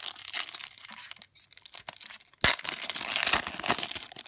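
Foil wrapper of a Topps trading card pack being torn open and crinkled, with a sharp loud rip a little over two and a half seconds in.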